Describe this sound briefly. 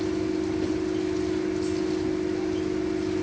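Loud, steady machine hum at a constant pitch with a few higher overtones, over a dense noisy wash; it does not change at all.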